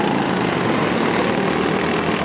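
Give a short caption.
Several go-kart engines running on the track. Their engine notes rise and fall as the karts pass by and accelerate out of the corners.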